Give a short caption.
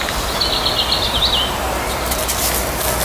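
A songbird singing in short, high chirping phrases with quick falling notes and a trill, over outdoor ambience.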